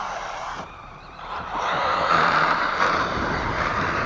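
Electric radio-controlled car driving across snow: motor and drivetrain whir mixed with the tyres churning and spraying snow. It grows louder about one and a half seconds in as the car speeds up, and stays loud.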